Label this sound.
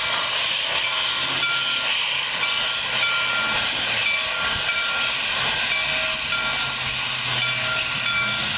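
steam locomotive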